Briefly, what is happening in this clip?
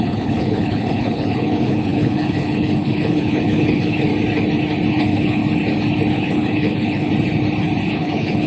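Rotogravure printing machine running, its plastic film web feeding over the rollers: steady machine noise with a constant low hum.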